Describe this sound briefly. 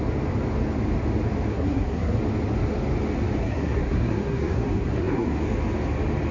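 Car ferry under way, a steady low drone from its engines with no change in pitch or level.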